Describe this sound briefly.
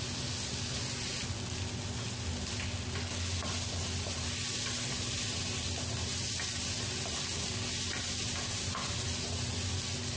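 Chopped onion and bell peppers sizzling steadily in hot oil in a wok, with a wooden spatula scraping and clicking against the pan now and then as they are stirred.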